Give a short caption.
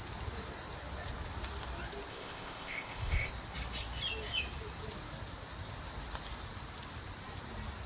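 Steady, unbroken high-pitched chorus of insects.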